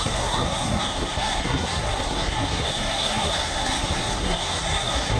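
Outboard motor of a small boat running steadily under throttle, with water rushing and splashing off the hull as the boat drives across the chop.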